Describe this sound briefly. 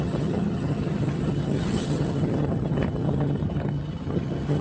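TVS NTorq 125 scooter's single-cylinder engine running steadily under way, with a constant noisy drone.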